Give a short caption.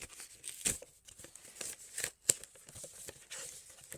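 Toy doll packaging being torn open and crinkled by hand: irregular rips, crackles and rustles.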